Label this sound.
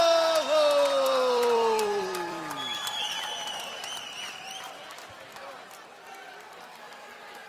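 announcer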